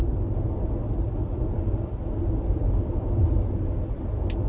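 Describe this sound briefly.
Steady low rumble of road and engine noise inside a moving car's cabin.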